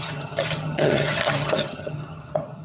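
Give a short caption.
Metal spoon stirring thick gram-flour batter with potato and onion pieces in a plastic bowl: irregular clicks and scrapes of the spoon against the bowl.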